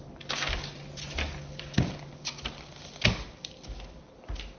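Handling noise from a phone moved close over drop cloths and plastic sheeting: about six short, irregular knocks and rustles.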